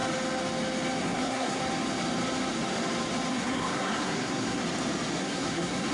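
Four spindles of a CNC router cutting wood together, under dust extraction: a steady machine noise with a few steady whining tones, some of which drop out partway through.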